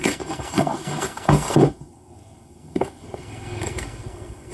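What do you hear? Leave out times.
Cardboard product box being handled and opened on a table.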